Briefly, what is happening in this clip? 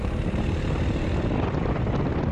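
Maxi-scooter engine running under throttle, with heavy wind noise on the rider-mounted microphone, as the scooter climbs a mountain road from about 20 to 40 km/h. The loudness dips briefly a few times.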